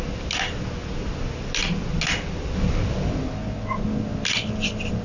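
Buttons on a plastic garage-door remote clicking as they are pressed to copy its code into a universal duplicator remote: about five short, sharp clicks at irregular intervals, with a couple of fainter ticks after the last one.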